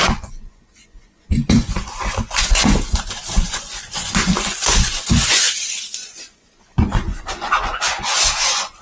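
Cardboard trading-card box (Panini Gold Standard football hobby box) being torn and pried open by hand: ripping and crinkling with a few sharp knocks. It comes in two spells with a short pause between them.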